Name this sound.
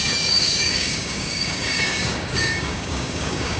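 freight train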